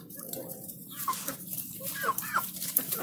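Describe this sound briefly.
Chickens clucking softly, a scattered string of short calls.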